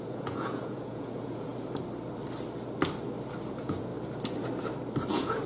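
Fork scraping and clicking against a plate of stewed chicken and rice as the meat is cut, quietly, with a few sharp clicks about midway.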